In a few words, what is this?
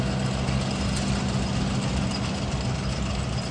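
engine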